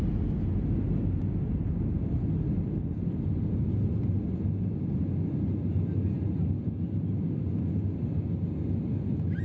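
A jet airliner's engines and airflow, heard inside the passenger cabin as a steady low rumble.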